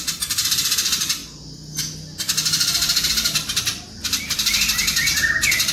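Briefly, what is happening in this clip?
Eurasian tree sparrow giving its agitated fighting chatter.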